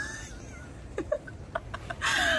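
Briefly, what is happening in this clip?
A woman's wordless vocal reaction.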